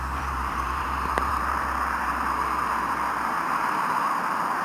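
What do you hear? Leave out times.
Street traffic: a steady rush of cars driving past on the road.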